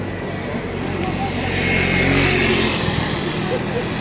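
An engine passes close by, growing louder to a peak about two and a half seconds in, then fading.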